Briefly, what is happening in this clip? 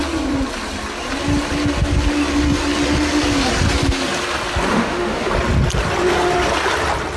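Small remote-controlled fishing boat running fast across the water, its motor humming steadily and its hull throwing up a hissing, splashing wake as it comes in toward the bank.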